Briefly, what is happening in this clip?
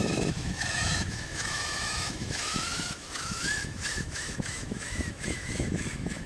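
Arrma Kraton 6S brushless electric RC monster truck driving on dirt.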